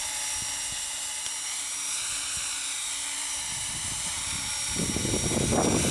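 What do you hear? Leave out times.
Radio-controlled Thunder Tiger Innovator MD-530 model helicopter running just above the ground, its rotor and motor whine wavering up and down in pitch.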